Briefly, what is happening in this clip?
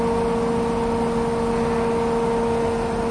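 Heavy-lift crawler crane's diesel engine and hydraulics running steadily while it holds a 52-ton pipe rack module on its hook: a constant drone with a strong steady hum.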